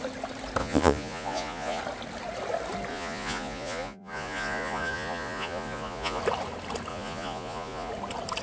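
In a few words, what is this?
stream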